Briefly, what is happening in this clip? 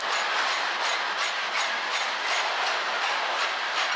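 Freight train of covered hopper cars rolling past.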